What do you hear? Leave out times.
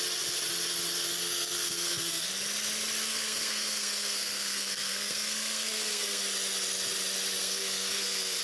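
Angle grinder with an abrasive disc running against the steel jaws and handles of rusty needle-nose pliers, a loud steady motor whine over a harsh hiss.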